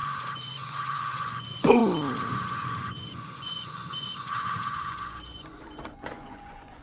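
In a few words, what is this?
toy truck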